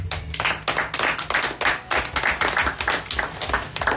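A handful of people clapping: separate, irregular claps rather than a dense wash of applause, over a low steady hum.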